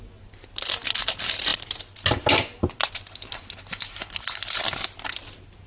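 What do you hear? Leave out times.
Hockey card pack wrapper crinkling as it is handled and torn open, in several separate bursts of rustle.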